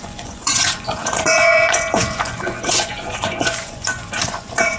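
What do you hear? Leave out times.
Fork and spoon tossing a rice-noodle salad in a stainless steel bowl: irregular metal clinks and scrapes against the bowl, several of them leaving a brief ringing tone from the bowl.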